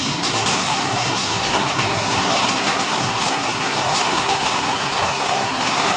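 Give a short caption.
Big Thunder Mountain Railroad mine-train roller coaster running along its track, a steady rumble and rattle of the cars.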